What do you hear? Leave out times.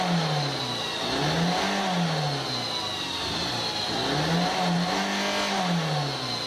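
Older Mercedes-Benz Vito turbo-diesel van heard at its aftermarket exhaust tailpipe. It starts on a deep low rumble.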